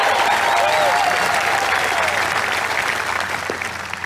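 Audience applauding and cheering, with scattered shouts and whoops, dying down near the end.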